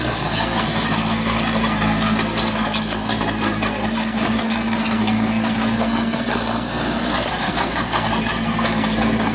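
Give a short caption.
Heavy diesel earthmoving machinery running steadily under a clatter of many small metallic clicks and rattles.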